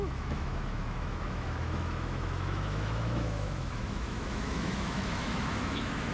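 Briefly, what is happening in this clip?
Motor traffic on a drizzle-wet road.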